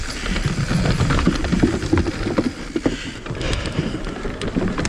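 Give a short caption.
Full-suspension Commencal mountain bike rolling down a forest trail. Scattered clicks and knocks from the bike and the trail come first.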